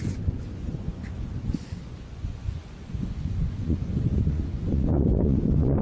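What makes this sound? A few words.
wind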